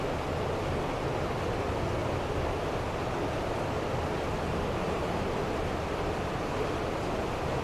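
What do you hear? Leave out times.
Water rushing steadily and loudly along a channel beneath a wooden boardwalk inside a narrow rock tunnel.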